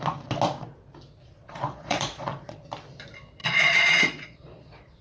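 Metal spoon stirring thick semolina batter in a glass bowl, with short clicks and scrapes against the bowl. About three and a half seconds in comes a louder, ringing scrape just under a second long.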